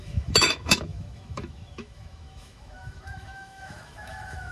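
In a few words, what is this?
rooster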